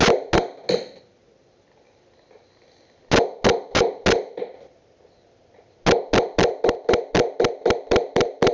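Hand hammer striking a nail into a wooden board: four blows, a pause of about two seconds, four more, then a fast, even run of about twenty blows, four or five a second.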